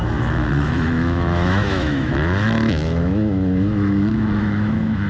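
Motocross bike engines revving on the track, several at once, their pitch rising and falling with the throttle, then holding a steadier note.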